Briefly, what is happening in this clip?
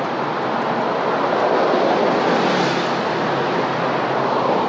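Street traffic with vehicles passing.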